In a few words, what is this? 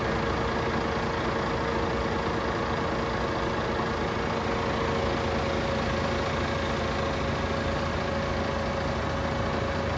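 truck engine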